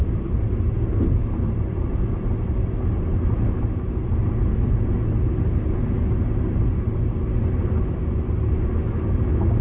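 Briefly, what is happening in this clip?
Steady low rumble of a car driving, with tyre and road noise and a faint engine hum, heard from inside the car.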